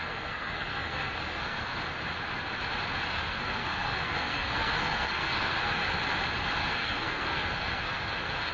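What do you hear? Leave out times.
Honda PCX scooter under way: steady wind rush over the microphone mixed with engine and road noise.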